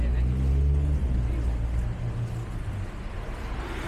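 Low engine rumble of a passing road vehicle on a town street, loudest in the first two seconds and then fading into general traffic noise.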